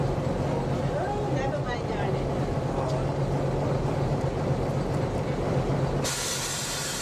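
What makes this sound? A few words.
locomotive horn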